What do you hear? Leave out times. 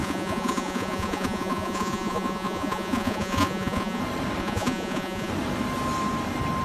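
Bottle labelling machine running at production speed.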